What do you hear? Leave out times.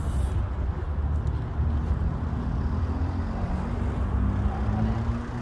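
Steady low outdoor rumble.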